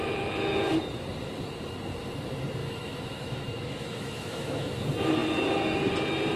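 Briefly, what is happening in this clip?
Keikyu 1500 series electric train, rebuilt with a Mitsubishi VVVF inverter, heard from inside the car. The inverter and traction-motor whine rises in pitch as the train accelerates.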